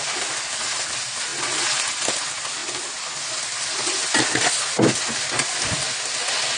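Eggs frying without oil in a non-stick egg pan: a faint, steady sizzle. A few light taps and one sharper click come about four and a half seconds in.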